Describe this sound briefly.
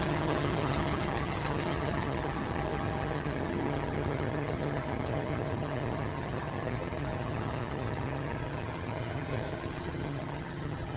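Hino F21C naturally aspirated V8 diesel engine of a tracked paddy-tilling machine running steadily.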